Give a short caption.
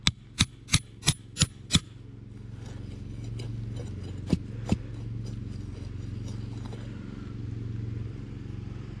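Hammer striking the head of a steel rebar stake, driving it into soft dirt to make holes, in quick runs of sharp metallic blows.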